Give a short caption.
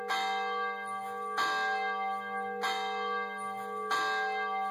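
Large church bell swinging in its tower.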